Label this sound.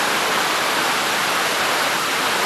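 waterfall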